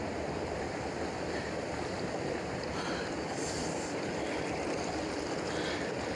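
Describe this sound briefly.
Mountain stream rushing and splashing over rocks, a steady rush of water.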